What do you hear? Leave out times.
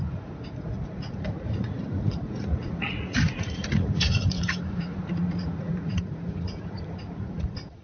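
Scattered light clicks and taps of small plastic and metal camera parts being handled and worked with a fine tool.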